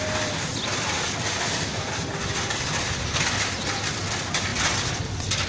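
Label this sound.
footsteps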